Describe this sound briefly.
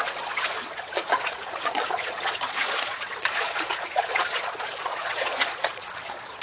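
Small waves lapping and splashing against the hull of a wooden rowing boat, quiet and irregular.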